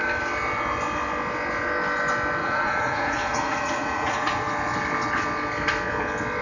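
Refrigeration plant running: a steady mechanical hum and buzz with several steady tones from the compressor and motors, with a few faint ticks.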